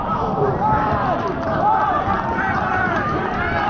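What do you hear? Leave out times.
Several men shouting at once across an open football pitch, the voices overlapping, with a few short knocks among them.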